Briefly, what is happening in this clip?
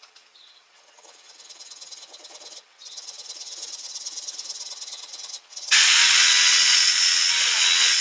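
Power tools working wood. It opens with a handheld rotary tool's small sanding drum grinding a wooden edge, its pitch wavering under load.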